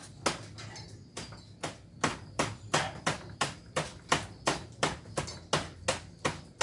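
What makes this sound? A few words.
clicking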